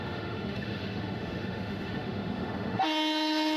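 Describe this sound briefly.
Nilgiri Mountain Railway toy train running.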